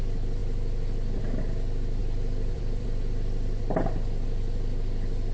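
Car engine idling steadily, with one short knock about four seconds in.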